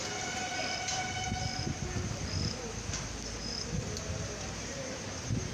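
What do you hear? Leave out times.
Night insects chirping.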